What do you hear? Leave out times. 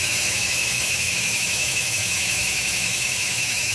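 Bicycle rear freehub freewheeling: the ratchet pawls click so fast that they blend into a continuous high buzz.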